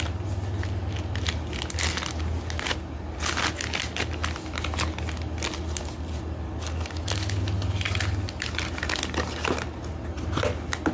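Plastic parcel packaging crinkling and rustling in irregular handfuls as it is handled and opened, over a steady low hum, with one sharp click near the end.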